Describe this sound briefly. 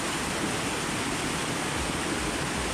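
Waterfall water rushing steadily over rock ledges and across a wet rock slab, heard close up as a loud, even rushing noise.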